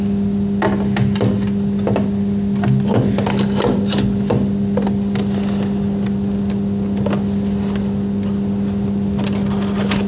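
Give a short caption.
Plastic extension table being handled and clipped onto a small portable sewing machine: scattered light plastic clicks and knocks.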